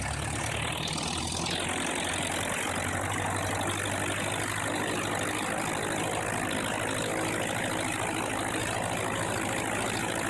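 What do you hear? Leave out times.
Freshly rebuilt Lycoming O-320 four-cylinder air-cooled aircraft engine being run up on a test stand, propeller turning.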